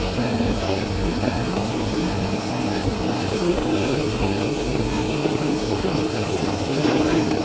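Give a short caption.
Automatic scourer (scrubber) making machine running steadily, a continuous mechanical rattle from its wire-knitting mechanism and rollers with a few sharp clicks.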